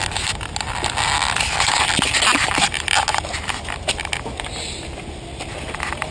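Knocks, clicks and rattles from a BMW Isetta 300's small body and its trailer as someone climbs in through the front door, two sharp knocks the loudest about halfway through, over a steady low rumble.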